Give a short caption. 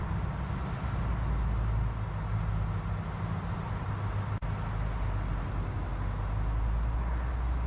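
Motor vehicle engines running steadily with a low rumble.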